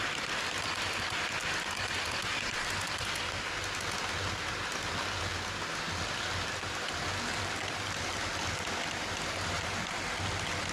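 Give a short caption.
HO-scale model train running on KATO Unitrack: a steady rattling clatter of small metal wheels on the rails, thick with fine rapid clicks.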